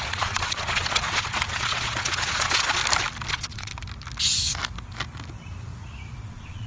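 A plastic cola bottle holding Skittles is shaken, giving rattling, sloshing and crinkling of the candy wrapper on its neck for about three and a half seconds. A short hiss comes about four seconds in as the bottle stands and its foam rises, then only a faint fizz and background remain.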